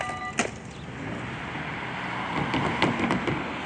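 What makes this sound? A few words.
crossing bell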